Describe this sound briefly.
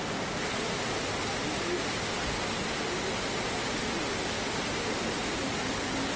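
Water from a staged flash-flood effect pouring down an artificial rock canyon: a loud, steady rush.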